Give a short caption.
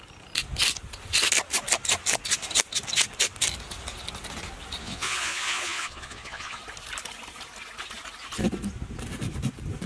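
Water splashing and sloshing in a basin as a whole fish is washed by hand.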